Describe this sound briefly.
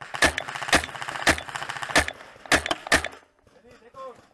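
Paintball markers firing.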